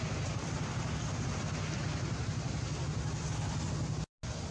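Steady low rumble and hiss of outdoor background noise, cut off by a short dropout to silence about four seconds in.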